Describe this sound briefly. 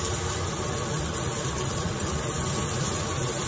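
Portable butane gas stove burner running steadily under chicken wings on a wire grill, a constant low rumble. Now and then comes a brief hiss of fat sizzling on the heat.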